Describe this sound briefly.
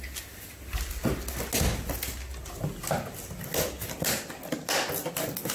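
A blade cutting along the packing tape on the top seam of a cardboard box, a string of irregular scratching and ticking strokes as it slices the tape and scrapes the cardboard.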